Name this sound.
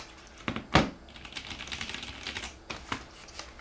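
mechanical keyboard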